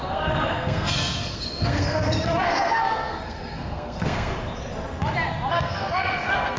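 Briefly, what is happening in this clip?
A basketball bouncing on a hardwood gym floor amid players' shouts and chatter, echoing in a large hall.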